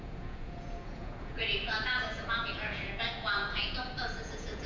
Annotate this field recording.
From the station lobby, Then went to the station platform floor entrance, And from the crowd of passengers, Station broadcast messages, Binaural recordings, Sony PCM D50 + Soundman OKM II